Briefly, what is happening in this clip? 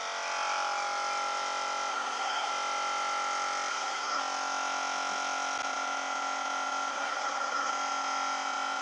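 Steady motor whine of spray-polishing equipment as lacquer is sprayed onto a carved wooden swing.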